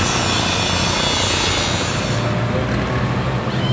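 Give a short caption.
Outdoor town ambience.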